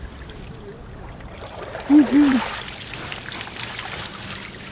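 Water trickling and dripping out of a whitebait scoop net as it is lifted full from the river. The patter swells about one and a half seconds in and eases near the end. A short two-note voice sound cuts in about two seconds in.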